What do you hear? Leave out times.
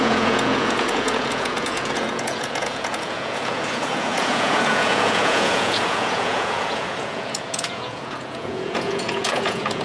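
Road traffic passing in slow swells that rise and fade.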